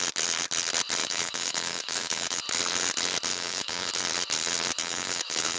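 Hammering of a thin fine-silver cup on a steel stake during raising, sped up so far that the blows run together into a dense, buzzing clatter, broken by brief gaps every fraction of a second.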